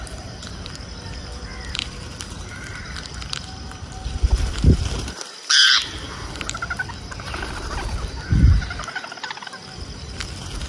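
Rose-ringed parakeets feeding, with scattered small clicks and one loud, short, harsh squawk about five and a half seconds in. Two low thumps come a little before and a little after the squawk.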